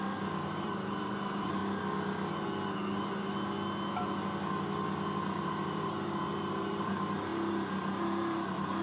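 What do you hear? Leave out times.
Ankarsrum 6230 stand mixer running steadily at constant speed, its motor turning the bowl as it kneads bread dough.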